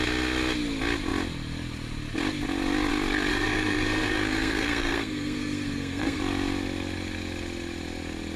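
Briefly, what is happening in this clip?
Single-cylinder dual-sport motorcycle engine running while ridden, its pitch rising and falling with the throttle.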